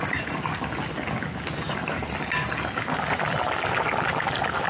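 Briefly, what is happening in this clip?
Vegetable curry bubbling at the boil in a kadhai. A few light clinks of a spoon against a steel bowl and the pan as pieces of cooked fish are spooned into it.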